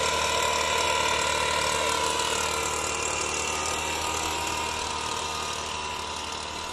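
Two-stroke engine of a backpack motorised mist-blower duster running steadily at high speed, with the rush of its blower as it blasts sulphur dust over the crop. It grows fainter over the last couple of seconds as it moves off.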